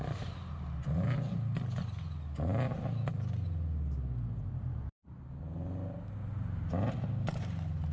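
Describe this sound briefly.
Exhaust of a 2023 Toyota GR86's flat-four boxer engine with catless unequal-length headers, heard in several short roadside clips cut together.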